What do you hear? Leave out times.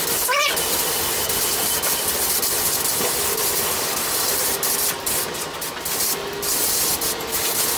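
Aerosol spray-paint can hissing as white paint is sprayed onto a truck's fender.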